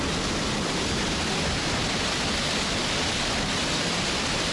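Loud, steady rush of white water pouring over a concrete ledge into a channel, fed by water welling up from the ground under pressure.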